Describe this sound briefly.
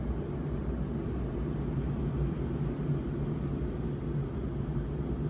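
Steady drone of an airliner cabin in flight.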